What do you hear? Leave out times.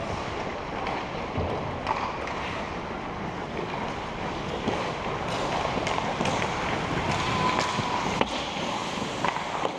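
Ice hockey play: skates scraping and carving on the ice, with a few sharp clacks of sticks and puck.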